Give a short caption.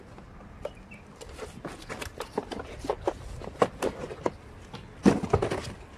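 Handling noises: irregular small knocks and rustles as a cardboard box and its packaging are picked up and moved about.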